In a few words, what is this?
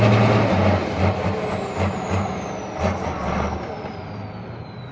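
truck engine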